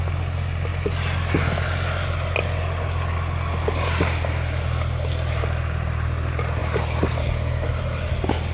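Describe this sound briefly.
Raw mutton pieces sizzling as they go into a clay pot of frying tomatoes and onions, with a wooden spoon stirring and knocking against the clay now and then.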